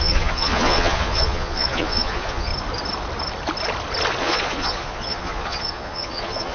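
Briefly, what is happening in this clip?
Lake water swishing and splashing now and then around a small wooden boat.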